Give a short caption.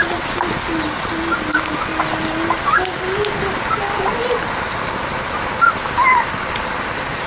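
Puppy whining: a long, wavering, low whine with short high squeaks over it, and a few sharp clicks.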